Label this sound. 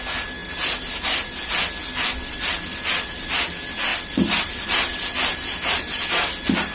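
rug scrubbing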